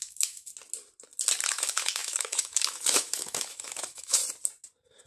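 Foil wrapper of a Pokémon TCG booster pack crinkling as it is handled and opened: a few light crackles, then about three and a half seconds of dense crinkling.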